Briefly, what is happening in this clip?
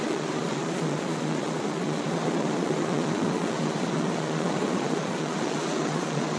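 Ocean surf washing in over shoreline rocks as a steady rushing hiss.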